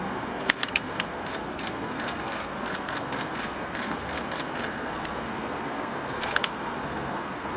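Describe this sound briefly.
Steady outdoor background hiss with no voices.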